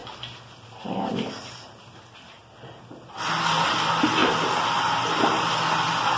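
A tap is turned on and water runs steadily into a sink, starting about halfway through, for hand washing. A brief voice-like sound comes about a second in.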